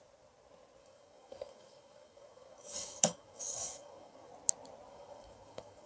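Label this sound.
marker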